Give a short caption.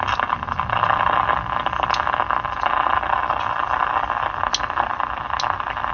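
Static hiss with scattered crackles from a late-1940s RCA 9W125 tube radio's test speaker. The receiver is coming alive while still run below its full 110-volt supply, with no antenna connected.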